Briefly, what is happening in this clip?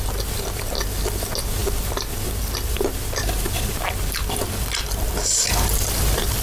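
Close-miked eating: a fried cracker bitten and crunched.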